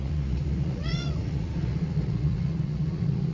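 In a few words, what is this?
kitten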